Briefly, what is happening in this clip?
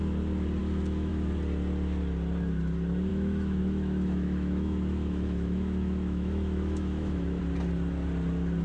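Polaris RZR Turbo S side-by-side's engine running at low, crawling speed over rocky ground, the revs rising and easing in small swells as the throttle is worked.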